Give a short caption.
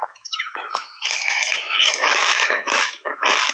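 Close-up crunching and chewing of shaved ice in big mouthfuls.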